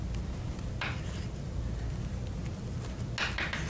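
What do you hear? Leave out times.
Chalk tapping and scratching on a blackboard while drawing.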